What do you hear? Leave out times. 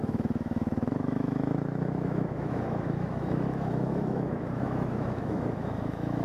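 Husqvarna dirt bike engine running as it is ridden, its pitch stepping up and down several times with throttle and gear changes.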